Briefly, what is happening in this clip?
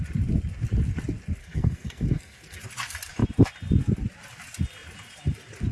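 Footsteps on dry leaves and a dirt path, with irregular low thumps of wind or handling on a handheld microphone.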